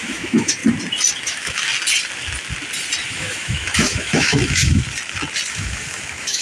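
Strong typhoon wind gusting and buffeting against the microphone in irregular low rumbles, over a steady hiss, with scattered light taps.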